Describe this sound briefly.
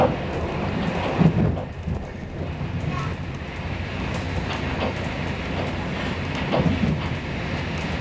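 Passenger train running, heard from inside the carriage: a steady rumble of wheels on the rails, with a few short louder knocks.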